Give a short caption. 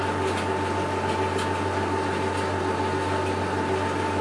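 1964 Miele Automatic 416 front-loading washing machine running, its drum turning without a pause. The motor gives a steady low hum with a high whine held on one note.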